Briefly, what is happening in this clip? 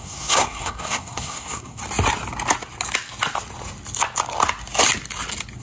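Stiff clear plastic blister of a Hot Wheels card pack crackling and clicking as it is prised by hand off its cardboard backing, which tears. The sharp crackles come at an irregular pace, several of them louder than the rest.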